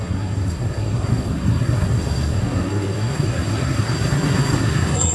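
Steady low rumble of street traffic, with motor scooters and cars running along the road.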